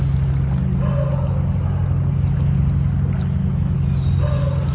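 Steady low rumble of flowing river water, with no break.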